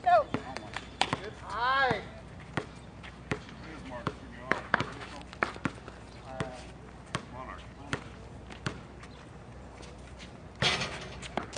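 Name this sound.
pickleball paddle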